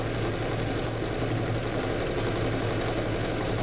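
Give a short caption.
Electric sewing machine stitching a seam at a fast, steady speed.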